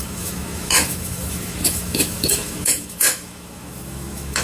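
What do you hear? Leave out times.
Metal fork tapping and scraping on a cling-film-covered glass board while pressing down a soft mixture: several sharp clicks over a low steady hum.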